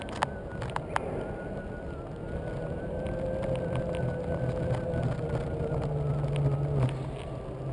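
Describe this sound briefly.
Solowheel electric unicycle riding over pavement: a thin motor whine that drifts slowly up and down in pitch over a steady low rumble from the wheel.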